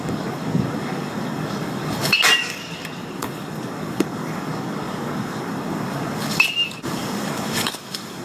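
Metal baseball bat hitting pitched balls twice, each contact a sharp ping with a short metallic ring, about four seconds apart. A single sharp click follows about a second after each hit.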